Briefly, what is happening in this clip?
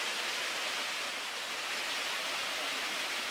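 Krimml Waterfalls, the glacier-fed Krimmler Ache plunging over rock: a loud, steady rush of falling water and spray, shifting slightly in level a few times.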